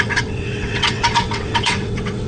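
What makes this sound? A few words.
tablet taps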